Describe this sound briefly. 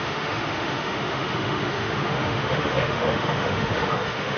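Outdoor background of vehicle engines running and indistinct voices.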